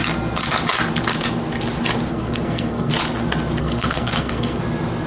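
Foil wrappers crinkling, with light clicks and scrapes of a utensil against a stainless steel mixing bowl, as cream cheese and butter are unwrapped and scraped into it. A low steady hum runs underneath.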